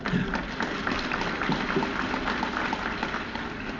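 Large audience laughing and clapping at a joke: a burst of scattered applause and laughter that breaks out at once and tails off near the end.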